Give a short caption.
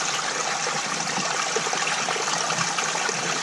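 Steady rush of running water, with a few knocks of parts being handled.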